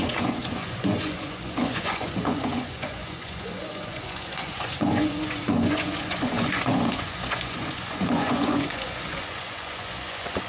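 Chopped onions, green chillies and ginger sizzling in hot oil in a kadhai, with a spatula stirring and scraping against the pan in irregular strokes, the loudest about four and a half and five and a half seconds in.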